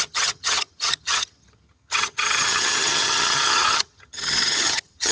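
Cordless drill driving a screw through a board into a log: several short trigger bursts, then a steady run of about a second and a half, then a shorter run and a brief blip near the end.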